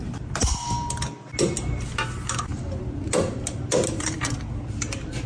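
Torque wrench working a suspension bolt: a run of sharp metallic clicks and ratchet ticks, the loudest about half a second in, followed by a brief ring.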